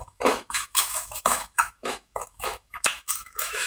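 Close-miked chewing of battered fried chicken, about three chews a second.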